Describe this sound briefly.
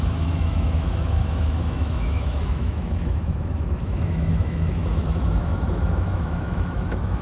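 A vehicle's engine and tyres heard from inside the cabin while driving: a steady low rumble with a faint engine hum that drifts gently in pitch.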